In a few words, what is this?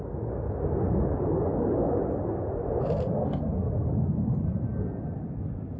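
jet aircraft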